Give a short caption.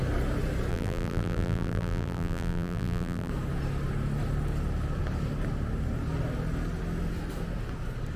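A motor vehicle's engine running close by.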